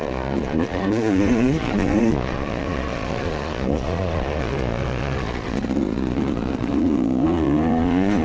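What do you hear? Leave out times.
Motocross bike engine heard from a camera mounted on the bike, revving hard and backing off over and over, its pitch rising and falling with each burst of throttle and gear change.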